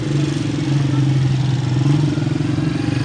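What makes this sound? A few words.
engine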